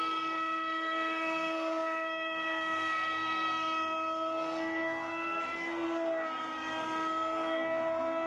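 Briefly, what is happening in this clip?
Electric motor and propeller of a foam RC park jet in flight, a steady high whine at near-constant throttle.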